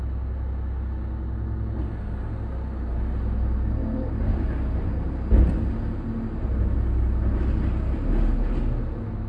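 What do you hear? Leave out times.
Car engine idling while parked, heard from inside the cabin as a steady low rumble.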